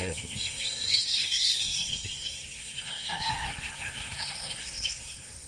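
Dawn chorus of forest birds: many quick repeated chirps and trills overlapping, with a drawn-out lower whistle about halfway through, over a steady high hiss of insects.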